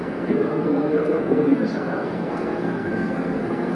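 Steady whooshing of a room evaporative air cooler's fan, with faint murmured voices underneath during the first half.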